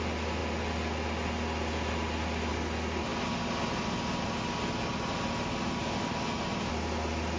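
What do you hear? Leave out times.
Light aircraft's piston engine and propeller droning steadily in flight, heard from inside the cabin.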